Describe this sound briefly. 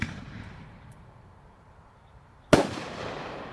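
Aerial firework shells from a three-inch rack bursting in the sky.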